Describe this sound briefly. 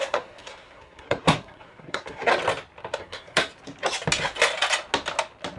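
Metal cooking gear being handled.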